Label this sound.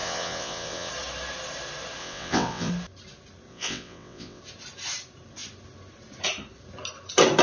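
pressure cooker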